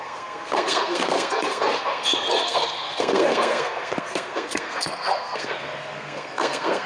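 A tennis rally on an indoor hard court: sharp pops of racquets striking the ball and the ball bouncing, about eight strikes spaced through the rally, echoing in the large dome.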